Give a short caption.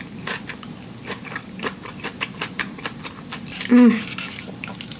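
Close-up chewing of sushi rolls, with many small wet mouth clicks and soft crunches throughout.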